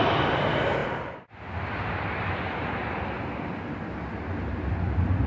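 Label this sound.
aircraft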